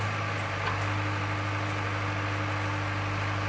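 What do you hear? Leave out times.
Diesel engine of a JCB 3DX backhoe loader running steadily while the backhoe arm digs, a constant low drone.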